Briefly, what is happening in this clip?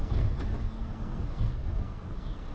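Wind buffeting the microphone on a moving bicycle, a fluctuating low rumble over steady road noise.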